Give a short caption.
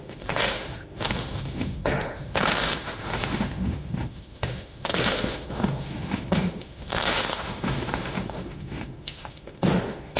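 Blocks of magnesium carbonate gym chalk being snapped and crushed between bare fingers.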